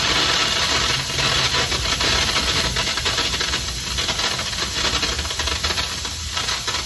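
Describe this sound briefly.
Instant Pot electric pressure cooker venting steam in a quick release through its valve, muffled under a dish towel: a steady hiss that slowly fades as the pressure drops.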